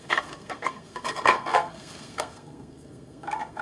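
Hard 3D-printed plastic model parts clicking and rubbing together as they are picked up and handled on bubble wrap, with a light rustle of the wrap: a run of short clicks, mostly in the first half.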